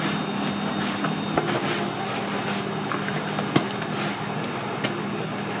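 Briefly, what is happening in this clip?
Gloved hands coating bread slices: soft pats and ticks as breaded slices are set on a metal tray.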